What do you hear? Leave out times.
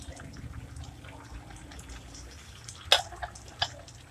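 Soupy chicken and bamboo-shoot stew simmering in a wok with faint bubbling and popping.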